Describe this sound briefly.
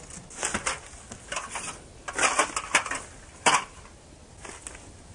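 Clatter and knocks of camp gear being handled and a small folding table being unfolded and set up: a string of irregular sharp knocks and clacks.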